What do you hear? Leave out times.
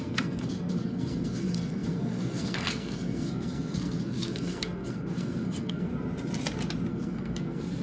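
Sheets of paper rustling and crinkling as hands rub scrap paper down over a painted strawberry leaf and peel it back, with a few sharper rustles spread through. A steady low hum runs underneath.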